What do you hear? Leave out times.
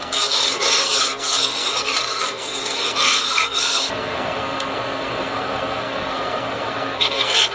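Metal cookware knocking and clinking on a stove.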